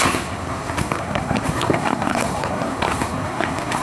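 Footsteps and light handling noises of a flag-waver (vendelier) moving through a flag-waving demonstration: irregular soft taps and ticks, with one sharper tap just after the start.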